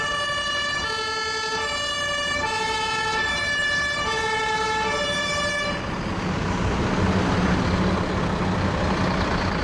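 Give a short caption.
German fire engines' two-tone sirens (Martinshorn) alternating between two pitches in two long stretches, with truck engine noise between them.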